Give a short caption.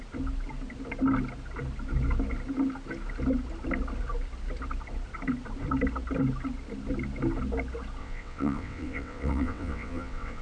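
Water sloshing and splashing against a small boat's hull, uneven with occasional louder splashes, over a low rumble.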